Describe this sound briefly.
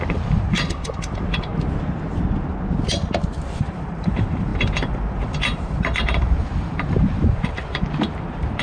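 A long click-type torque wrench on car lug nuts: a string of sharp, irregular metallic clicks and ratcheting as it is set on each nut and pulled, checking the torque that the impact wrench put on them. A steady low rumble runs underneath.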